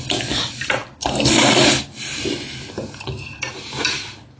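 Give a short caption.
A man eating close to the microphone: chewing and lip smacking.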